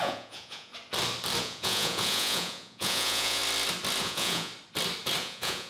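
A power driver sinking a 3-inch lag screw through a steel mounting bracket and drywall into a wooden post. It runs in short bursts, then a longer steady run about halfway through, then shorter bursts that fade toward the end as the screw seats.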